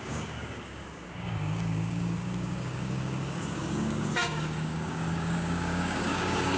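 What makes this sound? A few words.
truck engine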